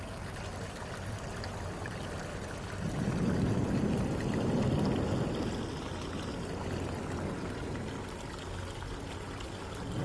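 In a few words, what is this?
water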